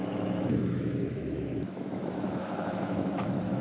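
The LS1 V8 of a BMW E36 running steadily as the car is driven slowly, a low, even engine note.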